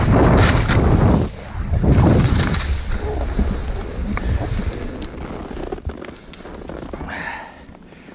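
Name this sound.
skis on snow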